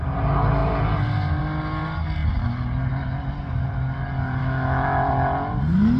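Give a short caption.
Off-road race vehicles on a dirt short course, their engines running hard and revving as several pass one after another, pitch rising and falling with each pass.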